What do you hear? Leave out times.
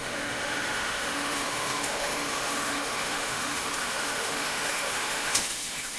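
Small electric water pumps running with a steady hum, pouring water from the outer tub into the inner tub.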